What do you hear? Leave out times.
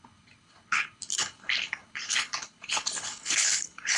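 Dry leaves crunching and crackling in irregular bursts.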